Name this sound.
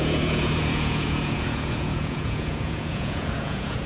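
vehicle engine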